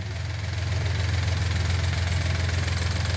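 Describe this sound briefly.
Yanmar D36 diesel outboard motor running on a test stand with its propeller turning in open air.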